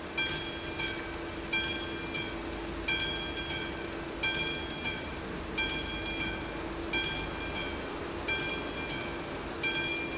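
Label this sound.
crossing bell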